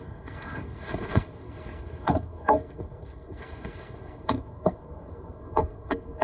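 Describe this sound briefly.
A knife blade chopping small limbs off a wooden branch: about nine sharp wooden strikes, irregularly spaced, several coming in quick pairs.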